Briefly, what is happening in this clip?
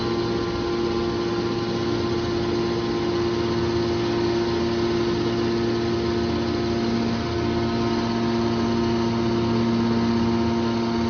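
Hydraulic power unit of a scrap car baler running: the electric motor and hydraulic pump give a steady, unchanging hum made of several constant tones.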